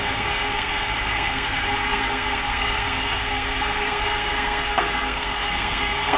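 Twin-fan aquarium cooling fan on the tank lid running with a steady whirring hum, with two faint clicks near the end.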